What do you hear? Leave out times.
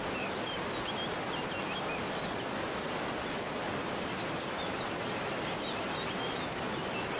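Countryside ambience: a steady hiss of background noise.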